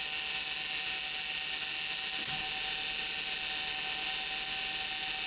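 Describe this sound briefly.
Maxtor 8051A 41 MB 3.5-inch IDE hard drive (3484 rpm).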